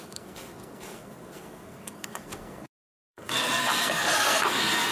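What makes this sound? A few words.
counting machine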